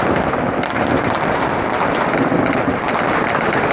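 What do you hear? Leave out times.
Many fireworks and firecrackers going off at once, near and far, in a continuous crackle of overlapping bangs and pops.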